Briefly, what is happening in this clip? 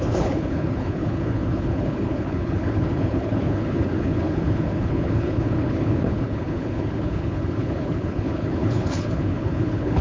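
Steady low rumble and hiss of a gas burner heating spiced broth simmering in a carbon-steel wok.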